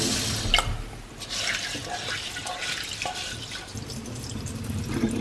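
Tap water running into a saucepan of sushi rice being rinsed, then the cloudy rinse water poured off from the pan into a metal sink.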